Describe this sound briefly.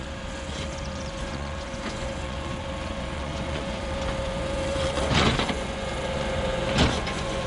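ASV RT40 compact track loader's diesel engine running under load while its Harley rake works dry soil, with a steady whine over the engine hum.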